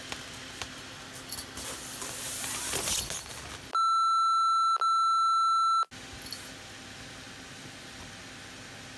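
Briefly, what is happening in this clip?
Censor bleep.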